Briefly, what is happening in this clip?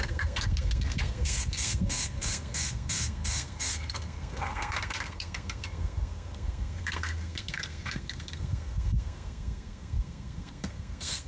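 Aerosol can of primer spraying in repeated short bursts of hiss, with pauses between. Some bursts break into quick, even pulses.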